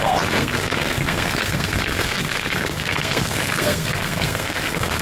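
Outdoor background noise: a steady rustling hiss with many scattered short clicks, under faint voices of people nearby.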